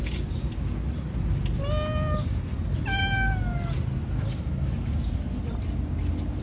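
Domestic cat meowing twice, short calls about a second apart, the second one sliding down in pitch, over a steady low background rumble.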